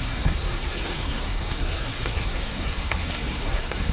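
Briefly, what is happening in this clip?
Shallow water lapping and trickling.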